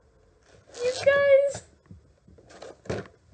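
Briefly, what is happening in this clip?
Short wordless vocal sounds from a girl, two of them falling in pitch, with sharp clicks and crinkles from a clear plastic doll package being handled.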